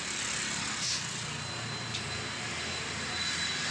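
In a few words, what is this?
engine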